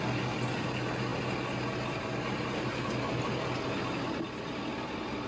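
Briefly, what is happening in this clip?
Ford F-250 Super Duty's 6.7 Power Stroke V8 turbodiesel idling steadily.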